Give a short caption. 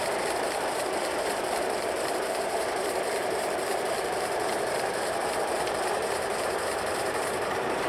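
Accucraft Tornado, a gas-fired Gauge 1 live-steam model locomotive, running along the track with its train of coaches.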